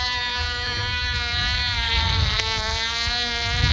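Cox Pee-wee .020 glow engine on a free-flight model plane running under power in flight: a steady, high-pitched buzz whose pitch wavers slightly as the plane turns.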